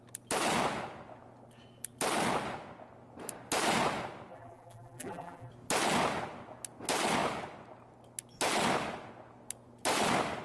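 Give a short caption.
FN Five-seveN pistol firing 5.7×28mm rounds.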